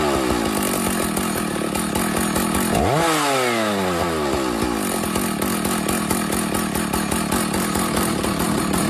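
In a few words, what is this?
chainsaw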